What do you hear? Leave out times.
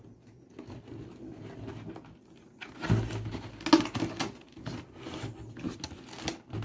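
Cardboard shoebox being handled: irregular scrapes, knocks and rustles as it is turned over against a wooden tabletop, in three busier spells.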